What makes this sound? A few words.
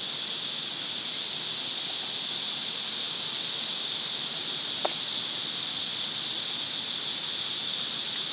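insects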